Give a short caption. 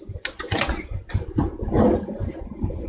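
Scattered light clicks and taps of drawing instruments, a plastic set square and pencil, being handled on paper on a desk.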